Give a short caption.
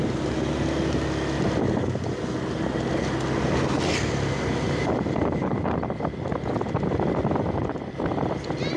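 Small motorcycle engine running steadily on the move, with wind and road noise.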